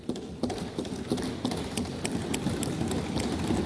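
Many members of parliament thumping their hands on their wooden desks at once: a dense, steady run of knocks in a large chamber, the customary desk-thumping in approval of the announcement just made.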